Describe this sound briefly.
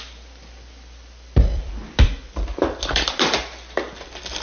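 A cardboard trading-card hobby box being opened by hand and its foil-wrapped packs pulled out: cardboard flaps rubbing and tearing, and wrappers crinkling in stretches.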